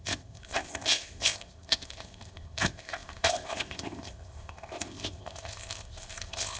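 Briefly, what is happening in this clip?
Thick white slime being squeezed, poked and stretched by hand, giving dense runs of sharp crackling and popping as air pockets burst.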